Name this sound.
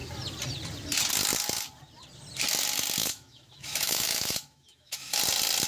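impact wrench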